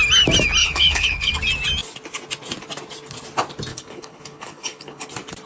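A high, warbling squeak for about two seconds over a low background bed; both cut off suddenly. A crisp crunch comes near the start, then faint crunching clicks of raw cucumber being bitten and chewed.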